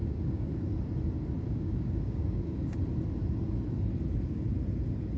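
Steady low rumble of an airliner in flight, the engines and rushing air heard from inside the passenger cabin.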